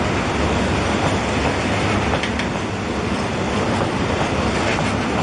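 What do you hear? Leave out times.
Freight train of open wagons rolling past, its wheels clacking over the rail joints.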